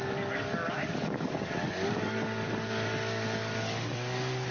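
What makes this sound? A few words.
outboard motor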